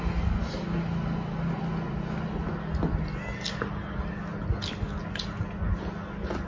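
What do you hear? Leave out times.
Two people chewing and smacking their lips as they eat rice by hand.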